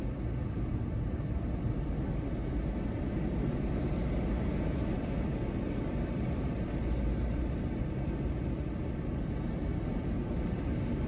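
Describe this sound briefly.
Steady low rumble of a car's engine and tyre noise, heard from inside the cabin while driving at speed.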